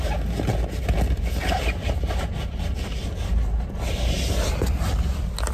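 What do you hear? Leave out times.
Handling noise from a phone held in the hand and a wallet being brought out: soft rubbing and knocks.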